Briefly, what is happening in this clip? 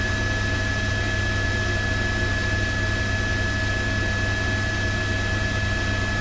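A news helicopter's engine and rotor running in flight, heard from on board: a steady drone with several steady whining tones held over it.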